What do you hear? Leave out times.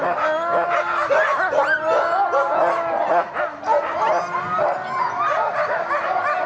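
A pack of harnessed sled dogs howling, yipping and whining all at once, many overlapping calls of different pitches, rising and falling without a break: the din that sled dogs raise while hitched and waiting to run.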